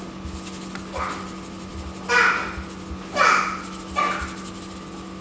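Four short vocal sounds over a steady low hum.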